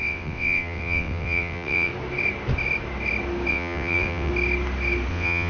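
An insect chirping steadily, about two to three evenly spaced chirps a second, over a low steady rumble.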